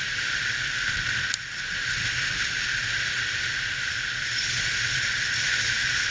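Wind rushing over a helmet-mounted camera and longboard wheels rolling fast on asphalt during a downhill run: a steady hiss over a low rumble, with a brief click about one and a half seconds in.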